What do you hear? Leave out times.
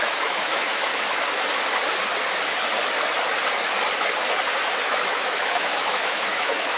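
A brook running.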